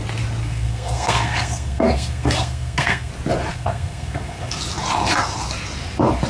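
Wooden spoon stirring thick cornmeal cake batter in a stainless steel bowl, gently folding in the baking powder: faint irregular scrapes and soft knocks of the spoon against the bowl.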